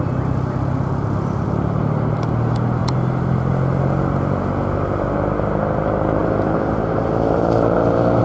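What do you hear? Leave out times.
Jet engine noise from a departing Airbus A320-family airliner's CFM56-5B turbofans: a steady, distant rumble with a slowly shifting, phasing tone.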